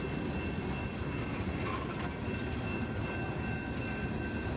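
Tank cars of a slow freight train rolling past, a steady low rumble of steel wheels on the rails with a thin steady high tone over it and a couple of faint clicks.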